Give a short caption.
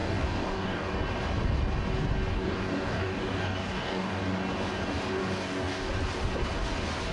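Freight cars of a BNSF manifest train, mostly tank cars, rolling steadily past at a grade crossing: a continuous rumble of steel wheels on rail with occasional clicks.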